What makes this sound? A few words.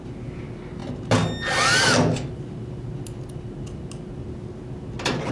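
cordless drill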